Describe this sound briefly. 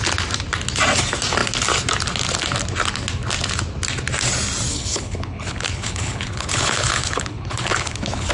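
Sheet of printed wrapping paper crinkling and rustling as it is folded by hand around a small package, with irregular crackles throughout.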